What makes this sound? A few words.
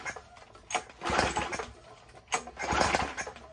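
small engine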